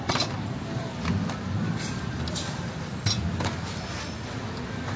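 Steady low rumble of street traffic, with scattered sharp clicks and knocks, about eight to ten of them, typical of utensils at a street-food stall.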